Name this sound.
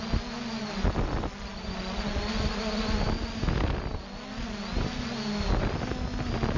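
drone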